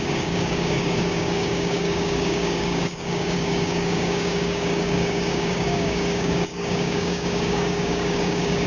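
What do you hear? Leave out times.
Concrete mixer truck's diesel engine running steadily as the truck pours concrete down its chute.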